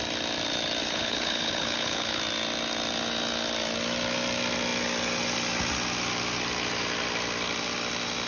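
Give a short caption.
Corded hammer drill boring into the top of a concrete block wall.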